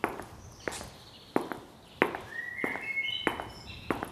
Linzer G., Salzburg, Österreich - Sebastianfriedhof
6 March 2021